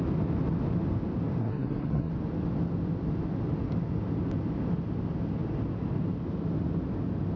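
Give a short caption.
Steady in-flight cabin noise of an Airbus A320-214 at cruise, heard from the rearmost row: an even rush of airflow and the drone of its CFM56 engines, mostly low-pitched with a faint steady hum underneath.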